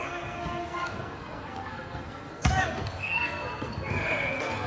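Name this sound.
volleyball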